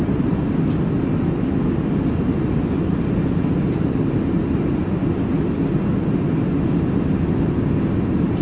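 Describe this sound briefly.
Airbus A380 passenger cabin in flight: a steady low roar of engine and airflow noise, with a few faint clicks.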